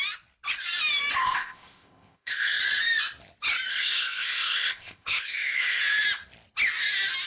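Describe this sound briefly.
Pets clashing, a dog among them.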